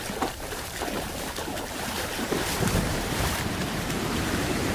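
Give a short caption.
Small ocean waves washing up over wet sand at the shoreline, foam hissing as each wash runs in and drains back, with wind buffeting the microphone.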